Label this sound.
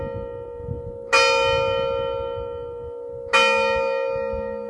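church bell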